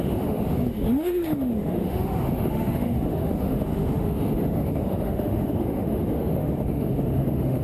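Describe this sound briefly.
Honda CB1000R's inline-four engine running through an ixil Hyperlow exhaust while the motorcycle is ridden, the revs climbing and dropping back again and again as it pulls through the gears. Heavy wind noise buffets the tank-mounted camera.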